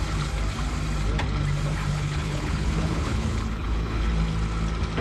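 Small fishing boat's engine running steadily at low trolling speed, a low even hum under the rush of wind and water past the hull.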